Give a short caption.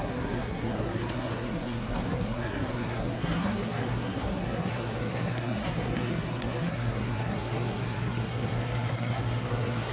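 The car ferry's engines run with a steady low hum while the ship manoeuvres alongside its berth.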